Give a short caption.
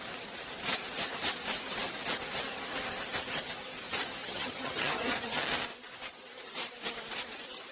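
Honeybees buzzing in a steady hum over an opened hive box. Scattered knocks come from the wooden comb frames being handled as bees are shaken off them.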